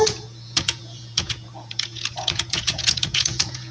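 Computer keyboard typing: an irregular run of quiet key clicks, thickest a little past the middle, as a short phrase is typed.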